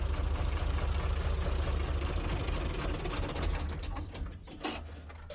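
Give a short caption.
UTB U445 DT tractor's diesel engine running loudly with a heavy low rumble.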